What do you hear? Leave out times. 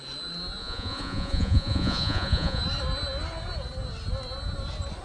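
Brushless motor of a scale RC rock crawler whining as it crawls over rock, its pitch wavering up and down with the throttle, over a steady high-pitched whine.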